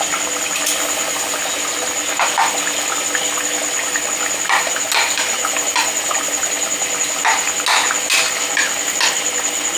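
Pot of chicken and puréed-spinach curry cooking on the stove: about a dozen irregular small clicks and plops as the thick sauce bubbles, with a spatula stirring in the pot near the end.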